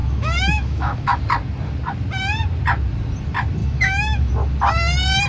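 Young Australian magpies begging: repeated squawks that rise in pitch and then bend down, about four of them, the last one longer, with a few short clicks between.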